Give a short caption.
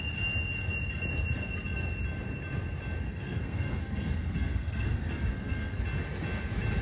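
Freight train of flatcars rolling past: a steady rumble of steel wheels on rail with a thin, high wheel squeal from the curve that fades out.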